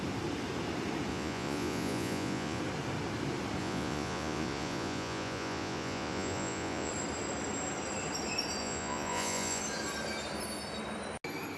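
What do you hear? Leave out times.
Diesel multiple units on station track.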